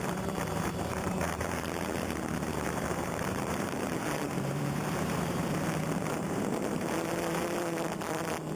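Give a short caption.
Small quadcopter drone's electric motors and propellers buzzing steadily as it flies. The pitch of the buzz shifts several times as it climbs and manoeuvres, with wind noise on the microphone.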